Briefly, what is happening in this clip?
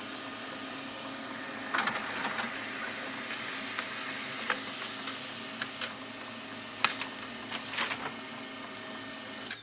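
HP multifunction printer running a copy job.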